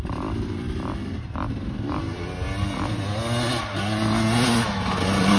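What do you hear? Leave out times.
Enduro dirt bike engine revving up and down under throttle as it climbs a rocky trail, with knocks from the rough ground.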